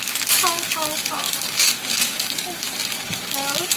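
Clear plastic bag crinkling and crackling as small hands pull it open, with two sharper crackles, one about half a second in and one near two seconds.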